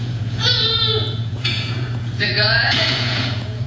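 A high-pitched voice sounds in two short stretches, one about half a second in and a shorter one past the two-second mark, over a steady low hum.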